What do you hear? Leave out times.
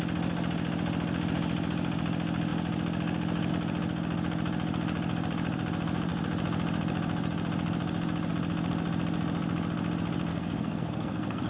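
Single-cylinder diesel engine of a Yanmar-engined G1000 two-wheel hand tractor running steadily under load while plowing wet paddy mud.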